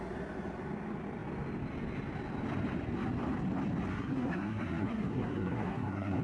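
Engines of a small business jet running loud as it rolls along the runway, a steady jet rumble that grows louder about two and a half seconds in.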